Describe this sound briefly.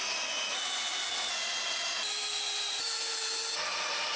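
A cordless drill with a round brush attachment scrubbing a foam-soaked carpet car floor mat: a steady scrubbing hiss under a motor whine that shifts in pitch in steps and drops step by step in the later part.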